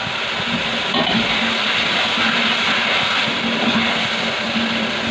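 Sweet potato chunks sizzling steadily in a wok while being stirred, with a spatula knocking against the wok at the start and twice about a second in.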